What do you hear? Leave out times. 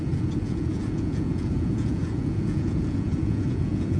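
Jet airliner cabin noise: a steady, loud low rumble from the engines and airflow.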